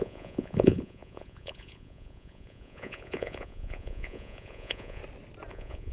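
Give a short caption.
Wind buffeting the microphone, with knocks and clicks from handling in a canoe while a caught smallmouth bass is held and let go over the side.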